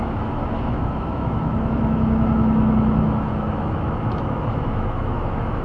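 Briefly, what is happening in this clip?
Engine and road noise heard from inside a moving vehicle's cab.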